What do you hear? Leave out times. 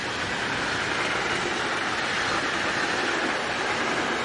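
Electric train passing on the line.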